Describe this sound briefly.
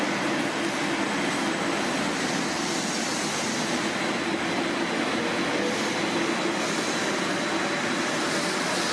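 Electric trolleybus (Neoplan trackless trolley) running in an underground busway: a steady hum.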